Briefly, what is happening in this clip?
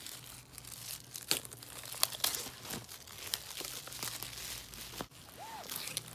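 Plastic shrink wrap crinkling and tearing as it is worked off a DVD box set, with many sharp crackles.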